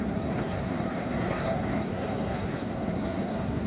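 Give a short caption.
Burning semi-truck being hosed down: a heavy diesel engine drones steadily under the hiss of the water stream.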